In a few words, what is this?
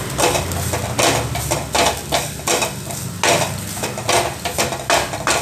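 spatula stirring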